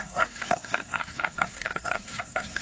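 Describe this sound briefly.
Chillies being crushed on a flat shil grinding stone with a hand-held stone.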